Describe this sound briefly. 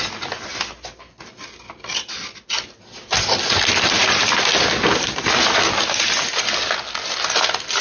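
Scissors cutting through kraft-paper pattern sheets, with the paper rustling and crinkling as it is handled and cut strips are pulled away.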